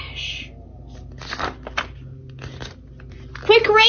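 A paper page of a hardcover picture book being turned by hand: a soft rustle, then a couple of light crinkles about one and a half seconds in.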